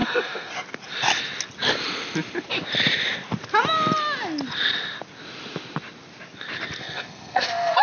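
Heavy breathing in short bursts about every second or so, with a drawn-out falling whine about three and a half seconds in.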